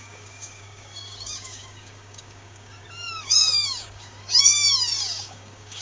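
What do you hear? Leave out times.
Eight-day-old kittens mewing.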